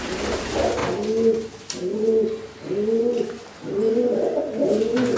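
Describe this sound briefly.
Domestic pigeons cooing: a run of repeated low coos, each rising and falling in pitch.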